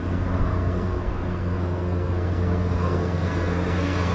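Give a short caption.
Street traffic.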